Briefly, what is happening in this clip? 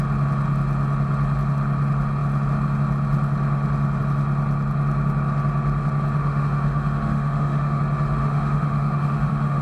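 Steady engine drone of a motor vehicle running at an even pitch.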